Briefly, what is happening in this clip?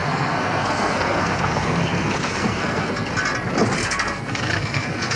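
Old truck driving.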